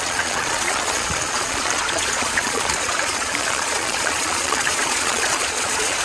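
Shallow creek flowing over rocks: a steady babbling rush of water with small splashes.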